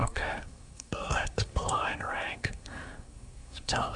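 A man whispering close into a microphone, with several sharp clicks between his words.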